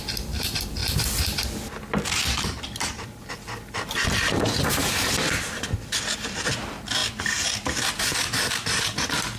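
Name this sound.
pocket knife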